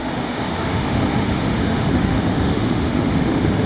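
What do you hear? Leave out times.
Ocean surf: small waves breaking close by and their foam washing up and back over the sand.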